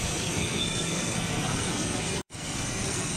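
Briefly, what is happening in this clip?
Steady street traffic noise.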